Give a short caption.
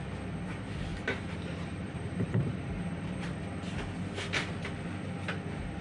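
A steady low hum, with a few light clicks and knocks of kitchenware.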